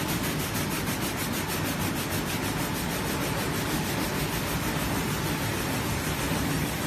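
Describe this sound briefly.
Haiying air-jet jacquard loom running at about 384 rpm, a loud steady rapid clatter with hiss, among other looms running in the weaving shed.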